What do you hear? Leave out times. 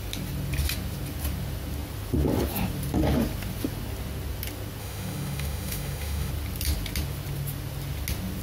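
Scattered small clicks, snips and taps of plastic toy figures being freed from their packaging.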